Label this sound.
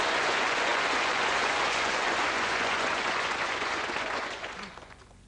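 audience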